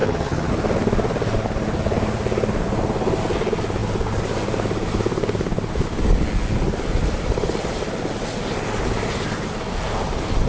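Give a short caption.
Marine One, a Sikorsky VH-3D Sea King helicopter, lifting off and climbing away, its twin turbine engines and rotor running with a steady low drone.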